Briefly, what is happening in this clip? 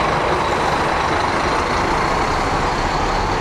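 Large diesel bus running close by, a steady engine and road noise.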